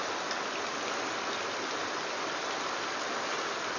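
Steady, even hiss of running water, with a few faint high chirps over it.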